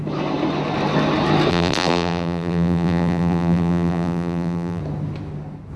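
A small lab trolley rolling down a track with a rattle that grows louder, then striking a force-sensor barrier with one sharp bang about one and a half seconds in. A fainter rolling rattle follows and dies away, over a steady low hum.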